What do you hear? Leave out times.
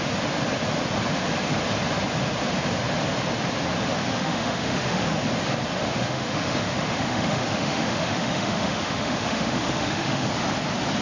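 Waterfall.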